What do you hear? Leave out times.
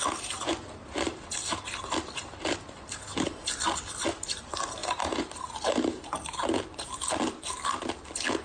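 Hard ice bitten and chewed in the mouth: a dense, fast run of sharp crunches and cracks as the pieces break up.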